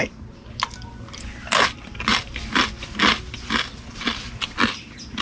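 A person chewing a mouthful of food close to the microphone, with sharp crunches about twice a second.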